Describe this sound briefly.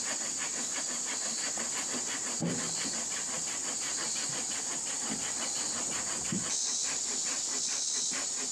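Dense chorus of crickets and other insects, a high steady pulsing trill.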